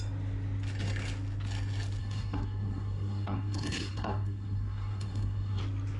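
Knife and fork clinking and scraping on a ceramic plate while cutting a poached egg on toast, with a few sharp clinks about three and a half to four and a half seconds in. A steady low hum runs underneath.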